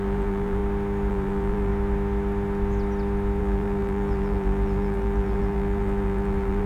Am Sandhaus, Berlin-Buch, Deutschland - transformer station hum
former Stasi / GDR government hospital area, transformer station hum (still in operation)
(Sony PCM D50, DPA4060)